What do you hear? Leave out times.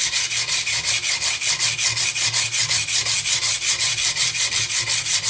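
Sandpaper on a hand block scraping back and forth along a rusty steel knife blade held in a vise, in fast strokes: the blade being hand-sanded free of rust.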